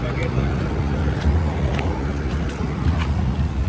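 Street traffic noise: a steady low rumble of passing engines, with voices in the background and a few faint clicks.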